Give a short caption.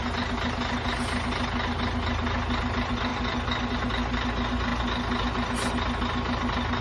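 Large diesel bus engine running steadily.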